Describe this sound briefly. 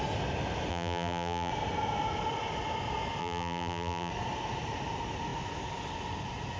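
Electric metro train pulling out of an elevated station and gathering speed: a steady rumble with a faint whine that slowly rises in pitch, fading gradually as the train moves away.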